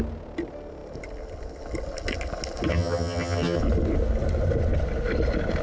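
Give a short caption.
Underwater sound through a dive camera.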